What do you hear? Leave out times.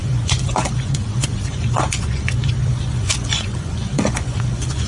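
A small blade shaving thin slices off a bar of soap. It gives a series of sharp, crisp clicks and crackles at irregular intervals.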